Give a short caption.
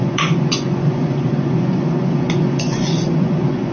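A metal spoon stirring couscous in a stainless steel bowl, with scattered, irregular clinks and scrapes of spoon against metal, over a steady low hum.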